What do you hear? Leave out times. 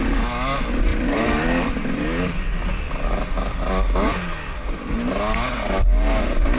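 Off-road motorcycle engine heard close up from the rider's own bike, its revs rising and falling constantly with the throttle on a rough trail.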